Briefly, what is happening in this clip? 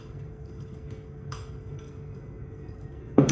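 Eating biryani by hand: fingers mixing and squeezing rice on a plate, giving scattered soft clicks and wet squishes over a steady low hum.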